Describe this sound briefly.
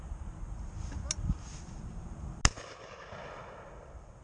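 Shotgun shots on a pheasant shoot.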